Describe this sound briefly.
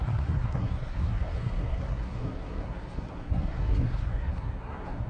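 Wind buffeting the camera microphone.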